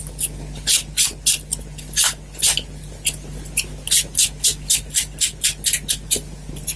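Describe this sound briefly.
Short, crisp scratchy strokes of a foam ink applicator dabbed and rubbed along the folded edges of a paper leaf.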